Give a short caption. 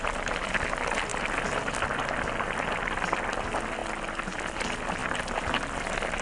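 Linguine in tomato and spinach water boiling hard in a skillet over high heat, a dense, steady crackle of bubbling.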